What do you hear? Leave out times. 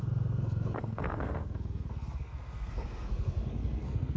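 Royal Enfield Bullet motorcycle's single-cylinder engine running as the bike rides along.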